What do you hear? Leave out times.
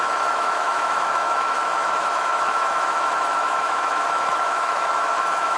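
Milling machine running, a small end mill taking a light facing cut off the side of a cast eccentric held in a vise. It is a steady whine with one high tone in it.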